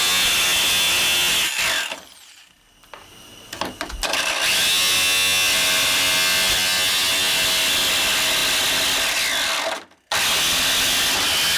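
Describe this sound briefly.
Corded Ryobi jigsaw with a metal-cutting blade sawing through a car's sheet-metal hood.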